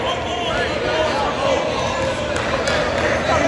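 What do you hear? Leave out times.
A basketball being dribbled and bounced on a hardwood gym floor during live play, echoing in a large gym, with players' voices calling out indistinctly through the action.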